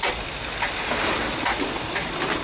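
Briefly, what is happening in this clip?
A cat licking another cat's fur while grooming it.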